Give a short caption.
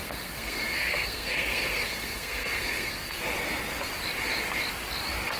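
Insects chirping: a rapid, evenly pulsed high chirp, with a lower buzzing trill that comes and goes.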